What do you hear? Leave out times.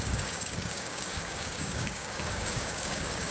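Heavy rain pouring steadily onto a paved street and splashing on the wet surface.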